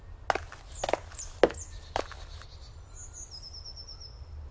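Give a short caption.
Woodland ambience: several birds chirping and whistling over a low steady rumble.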